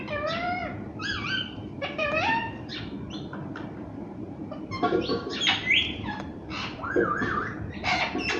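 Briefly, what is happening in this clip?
Rose-ringed parakeet calling: a rapid string of chirps, short harsh squawks and rising whistled notes.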